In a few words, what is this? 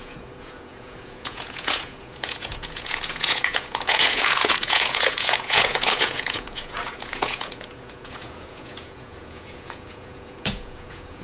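foil wrapper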